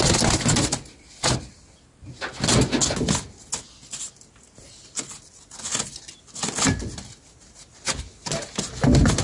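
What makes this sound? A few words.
pigeon wings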